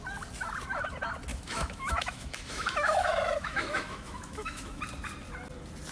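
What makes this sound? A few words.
turkey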